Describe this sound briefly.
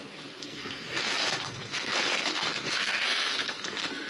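A ladle stirring noodles in a wok of hot liquid over a wood fire: a few knocks.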